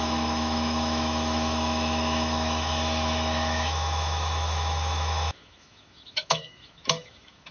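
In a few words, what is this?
indexing detent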